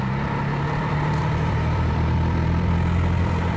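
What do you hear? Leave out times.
BMW M3 engine running under light throttle at low road speed, heard from inside the car.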